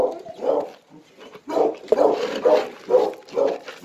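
Kenneled bear hounds barking repeatedly at feeding time. There are a couple of barks at first and a short lull about a second in, then steady barking at about two barks a second.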